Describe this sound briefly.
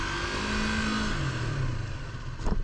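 Motorcycle engine running under way, with wind rushing over the microphone.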